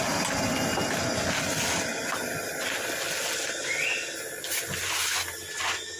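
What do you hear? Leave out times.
A red-hot steel koret blade held in tongs is quenched in oil for hardening, the hot metal sizzling and bubbling in the oil, with a few sharp clinks of metal.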